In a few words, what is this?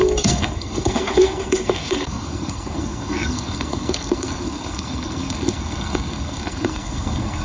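poultry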